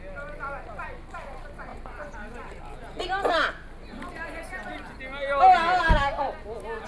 十分旅遊服務中心, New Taipei City - Dialogue of tourists and tour guides